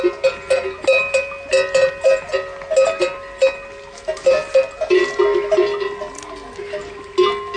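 Neck bells on walking camels clanking irregularly. Several bells at different pitches are struck a few times a second, and each one rings on briefly.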